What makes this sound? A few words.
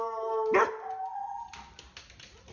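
dog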